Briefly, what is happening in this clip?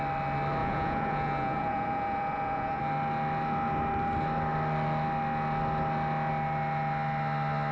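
Electric motor and propeller of a HobbyZone Super Cub RC airplane running in flight, heard through a camera mounted under the wing. A steady high whine runs under a lower drone that shifts up and down in pitch several times as the throttle changes, over a rushing hiss.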